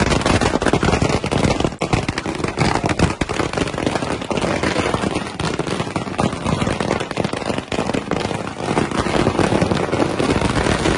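A string of firecrackers going off in a rapid, unbroken run of bangs and crackles.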